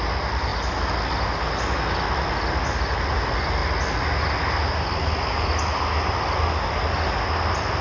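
Crickets trilling steadily in a late-summer evening park, over a low, steady rumble.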